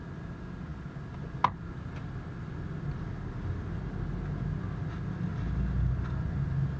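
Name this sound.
vehicle engine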